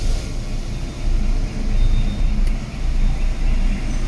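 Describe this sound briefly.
Slow-moving car heard from inside the cabin: a steady low engine and tyre rumble.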